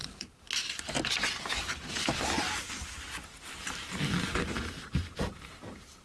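Paper rustling and crinkling as a large folded instruction sheet is turned over and smoothed flat by hand, in irregular scrapes and flaps with a few sharp ticks.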